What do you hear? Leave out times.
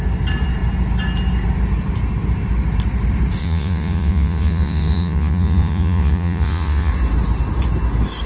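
A GE ES44AC and ES44DC diesel-electric locomotive pair rolls slowly past at a road crossing, with a heavy, steady engine and rail rumble.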